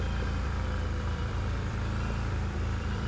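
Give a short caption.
ATV engine running steadily at low speed under way, with a deep rumble and a faint whine that drifts gently up and down in pitch.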